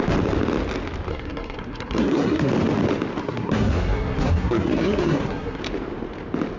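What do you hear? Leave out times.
Aerial fireworks display: shells bursting one after another with sharp bangs and low booms, mixed with crackling.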